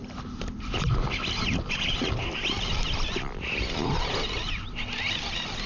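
Rustling handling noise of a baitcasting rod and reel as a bass is hooked and fought, with a sharp knock about a second in. Small birds chirp repeatedly throughout.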